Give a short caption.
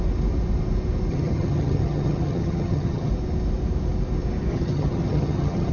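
A Boeing 717's BR715 turbofan engines and its rolling airframe heard from inside the cabin while the jet rolls out and taxis after landing: a steady low rumble.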